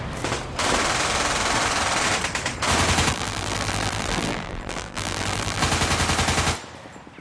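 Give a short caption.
Machine-gun fire in long bursts of rapid shots, separated by short pauses.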